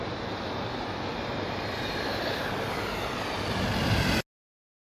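Steady rushing outdoor noise that grows a little louder and then cuts off abruptly about four and a half seconds in.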